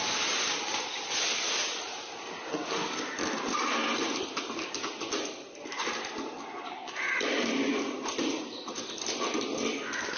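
Packing tape being peeled off the plastic casing of a 3D printer: irregular crackling and ripping in several separate spells.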